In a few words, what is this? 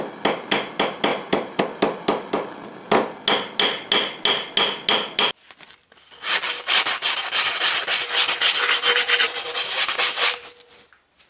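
hammer and file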